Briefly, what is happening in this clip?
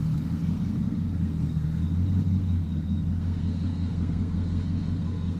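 Turbocharged Infiniti Q45 V8, fitted with a GT45 turbo, idling with a low, even pulse.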